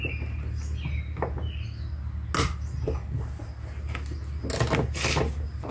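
Scattered clicks and rustling of a ratchet and socket being fitted to and worked on a mirror mounting nut inside a car door, with one sharp click about two and a half seconds in, over a steady low hum that stops near the end.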